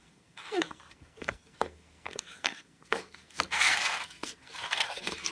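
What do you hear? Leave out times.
Cardboard box of plasticine handled and slid open: cardboard scraping and rubbing.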